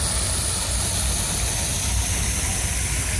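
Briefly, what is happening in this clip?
Steady outdoor rushing noise with a deep rumble underneath.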